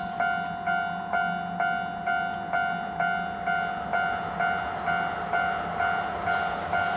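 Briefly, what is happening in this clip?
Keisei 3000-series electric commuter train approaching and passing.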